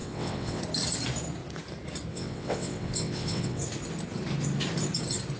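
Handling noise from a phone held close to the microphone: rustling with many small irregular clicks and clinks.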